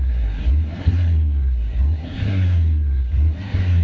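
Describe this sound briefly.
Exhaust note of a Honda Civic FD through an axle-back exhaust with the resonator deleted and a chambered muffler.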